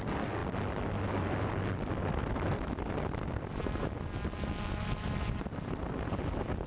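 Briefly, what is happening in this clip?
Multirotor drone's motors and propellers running, heard through its onboard camera microphone with heavy wind rush over the mic. The motor tone wavers and shifts in pitch a few times as the craft manoeuvres.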